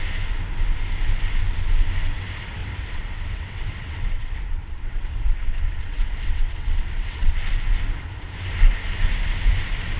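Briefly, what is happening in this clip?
Wind buffeting an action camera's microphone on a fast downhill mountain-bike descent, over the rushing noise of tyres on dry dirt. Frequent sharp knocks and rattles come as the bike hits bumps on the rough track.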